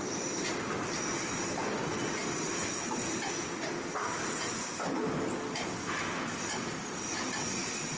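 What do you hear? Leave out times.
Downspout elbow-forming machine working a rectangular downspout.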